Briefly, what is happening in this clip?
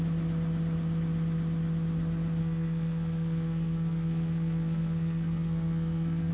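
Backhoe's diesel engine running at a steady speed while its boom carries a load.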